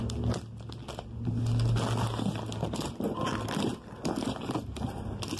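Thin plastic shrink-wrap crinkling and crackling as it is handled and pulled off a cardboard box, with irregular crackles and small clicks.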